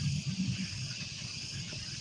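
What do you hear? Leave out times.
Steady high insect drone, a chorus of crickets or similar field insects.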